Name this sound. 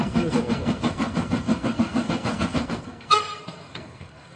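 steam locomotive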